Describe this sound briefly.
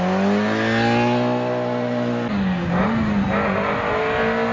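Rally car engine held at high, steady revs, the pitch dropping briefly and climbing back several times, with a little tyre squeal.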